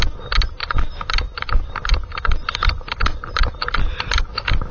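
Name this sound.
footsteps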